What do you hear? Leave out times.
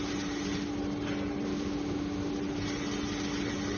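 Automatic band saw cutting machine for maxi-roll tissue and hand towel paper running.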